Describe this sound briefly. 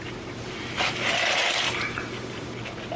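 Drink sipped through a straw from a paper fountain-drink cup.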